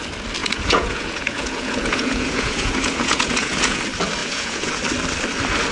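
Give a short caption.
Mountain bike rolling over a rocky trail: a steady rush of tyre and wind noise, broken by sharp rattles and knocks as the bike hits rocks.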